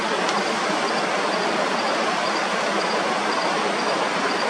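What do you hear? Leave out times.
Steady rushing of running water from the falls.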